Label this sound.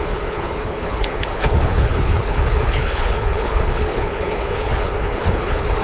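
wind noise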